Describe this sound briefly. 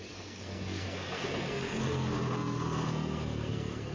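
A small motorcycle passing by on the road.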